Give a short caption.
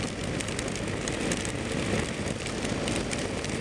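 Kawasaki KLR dual-sport motorcycle riding at steady speed on a wet road in rain: a steady rush of wind and road noise, with the engine running underneath.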